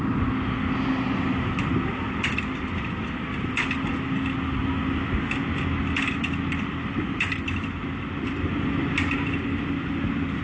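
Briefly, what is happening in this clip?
Diesel engine of a heavy earthmoving machine running steadily, a low rumble with a constant hum.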